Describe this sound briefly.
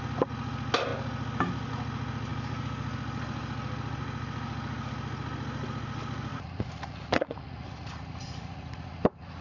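Engine of a Wood-Mizer portable sawmill running steadily.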